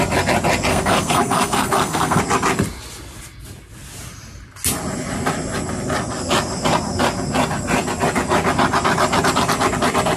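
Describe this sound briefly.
Handheld butane torch clicked alight and burning with a steady hiss over wet acrylic pour paint to bring up cells.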